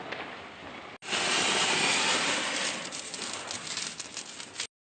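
Ground firework spraying sparks with a loud, steady hiss and crackle. It starts suddenly about a second in and cuts off just before the end.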